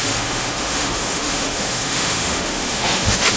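A chalkboard being wiped clean with a duster: a steady scrubbing of the duster across the board, with two sharp knocks a little after three seconds in.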